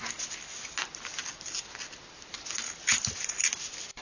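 Dry wheat straws rustling and crackling as they are handled and woven, with a sharp click about a second in and a short run of crackles near the end.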